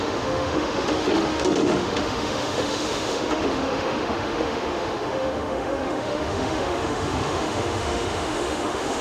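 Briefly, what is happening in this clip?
Caterpillar 330F VA crawler excavator working: steady diesel engine and hydraulic drone, with a few short knocks.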